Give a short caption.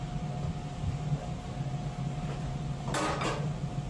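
Steady low mechanical hum with a faint constant tone, over light workshop handling noises.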